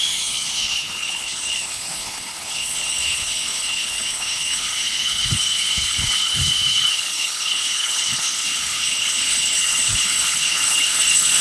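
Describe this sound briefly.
Twin 80 mm electric ducted fans of a Freewing A-10 RC jet whining.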